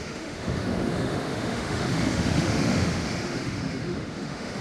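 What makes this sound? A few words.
ocean waves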